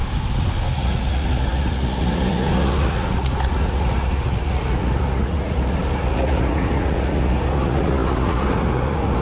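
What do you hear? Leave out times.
Steady wind rush on the microphone from riding along a road.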